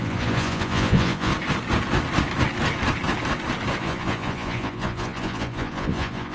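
Rice Chex cereal poured from a plastic bag into a large bowl: a dense, continuous patter of pieces landing, with the bag crinkling. It thins out near the end as the bag empties.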